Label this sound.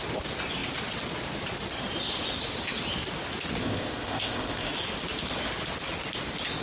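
birds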